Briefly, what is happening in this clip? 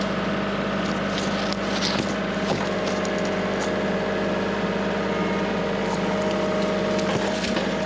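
Chainsaw running at a steady high throttle while cutting through the trunk of a fallen tree, with brief crackles of wood giving way.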